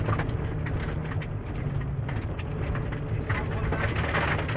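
Suzuki Swift GTI rally car's four-cylinder engine running under load on a gravel stage, heard from inside the cabin, with loose stones ticking and clattering against the car's underside. The gravel noise swells louder near the end.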